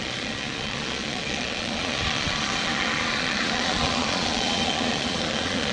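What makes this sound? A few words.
jet engine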